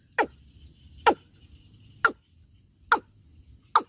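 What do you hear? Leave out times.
Watercock calling.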